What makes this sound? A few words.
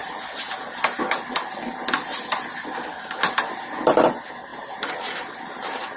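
utensil on pan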